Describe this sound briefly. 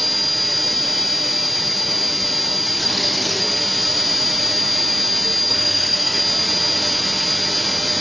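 Factory machinery running steadily: an even machine noise with a constant high-pitched whine that does not change.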